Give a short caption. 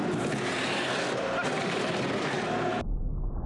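Kubota L3301 tractor's three-cylinder diesel engine running steadily as the loader bucket presses down on a large can.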